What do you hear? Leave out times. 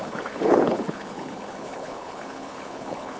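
Water splashing and gurgling against the hull of a sea kayak under way.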